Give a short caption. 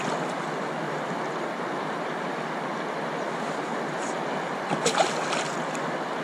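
Steady rushing of a shallow river.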